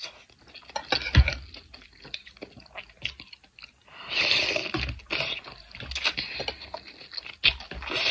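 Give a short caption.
A person chewing a mouthful of pasta noodles and vegetables close to the microphone: many small wet mouth clicks and crunches.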